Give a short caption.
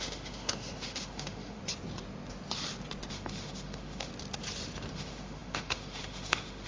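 A sheet of paper being folded and tucked by hand: an irregular run of soft crinkles and small crackles.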